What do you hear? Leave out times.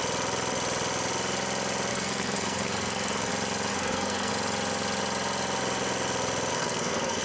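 Tecumseh Enduro OHH55 small single-cylinder engine running at a steady speed while its crankshaft speed is read with a mechanical tachometer during governor adjustment.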